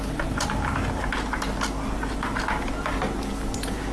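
Computer keyboard keys being typed in a quick, irregular run of light clicks as a phone number is keyed in.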